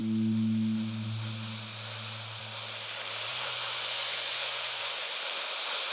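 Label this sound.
pouring sand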